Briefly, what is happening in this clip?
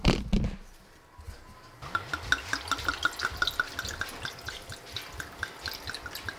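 Red wine glugging out of a bottle over ice into a stemmed glass.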